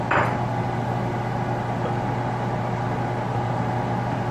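A single sharp knock of a utensil on the ceramic cooking dish near the start, then a steady low kitchen hum with a few steady tones while the soup is stirred with a wooden spoon.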